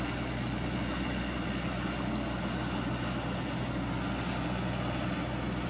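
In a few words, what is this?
boat engine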